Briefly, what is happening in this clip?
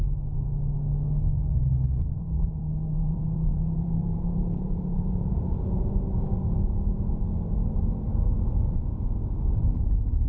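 Fiat Stilo Abarth's 2.4-litre five-cylinder engine at speed on track. Its pitch climbs under acceleration and falls back several times as the driver shifts or lifts, over steady road noise.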